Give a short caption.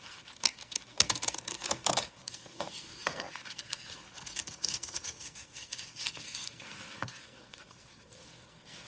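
A metal blade shaving a dried cake of cleaning paste. It gives repeated short, dry scraping strokes at uneven intervals as thin flakes break off the cake.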